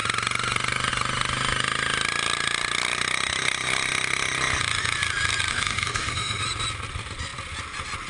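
Racing riding lawn mower's engine running hard as the mower drives fast over rough dirt and grass, its note shifting about five seconds in.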